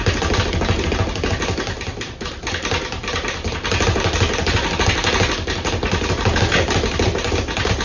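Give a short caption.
Speed bag being punched continuously: a rapid, unbroken rattle of the bag rebounding off the round platform above it.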